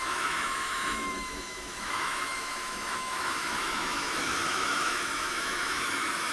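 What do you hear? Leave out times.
Shark Ionflex cordless vacuum motor running with a steady whine over rushing air as it sucks lint through the narrow Lint Lizard hose, straining against the hose's heavy restriction.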